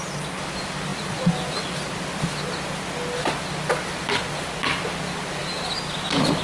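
Sharp, irregular clicks and knocks, about eight of them, coming closer together in the second half, over a steady low hum.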